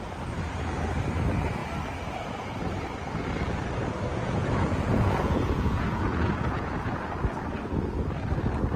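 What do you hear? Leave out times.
City street traffic passing, with wind buffeting the microphone in an uneven low rumble.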